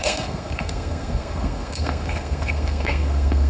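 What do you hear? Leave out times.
A kitten chewing dry kibble: faint, irregular crisp crunches as it bites the pellets.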